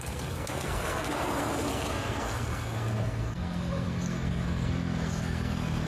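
Outdoor street noise, with a small motorcycle engine running steadily from about three and a half seconds in.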